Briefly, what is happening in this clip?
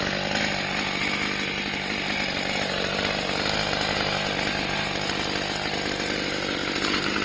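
Husqvarna T540xp top-handle two-stroke chainsaw idling steadily.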